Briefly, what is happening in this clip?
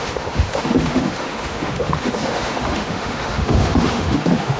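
Seawater splashing and lapping around a sit-on-top kayak, with small waves washing over rocks and scattered sharp splashes.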